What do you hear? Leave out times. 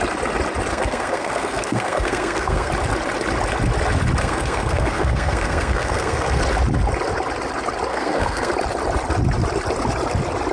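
Running water trickling and splashing.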